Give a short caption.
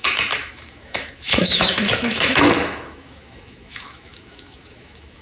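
Oracle cards being shuffled and handled: scattered soft taps and flicks.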